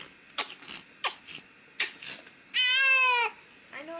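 Newborn baby crying in short, angry bursts, with one longer, loudest cry about three seconds in: a newborn getting mad as he waits to be fed.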